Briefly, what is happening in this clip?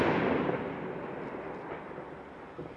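A 25-shot 500g consumer firework cake firing shot after shot.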